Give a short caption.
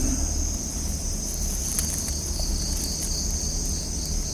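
Insects chirring steadily, a faint high-pitched drone.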